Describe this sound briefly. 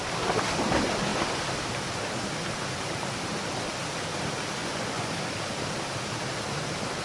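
A few knocks and rustles in a quiet room.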